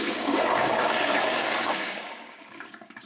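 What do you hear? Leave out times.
Crane commercial toilet fixture flushing.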